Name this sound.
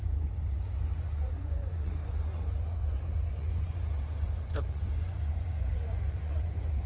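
boat engine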